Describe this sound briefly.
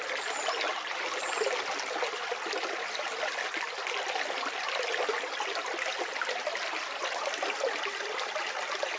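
Forest river flowing: a steady, continuous rush of running water, with a few faint high chirps now and then.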